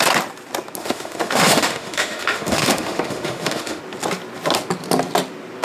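A toy blister pack, a clear plastic shell on a cardboard card, being pried and torn open by hand: irregular crinkling and crackling of plastic with many sharp clicks.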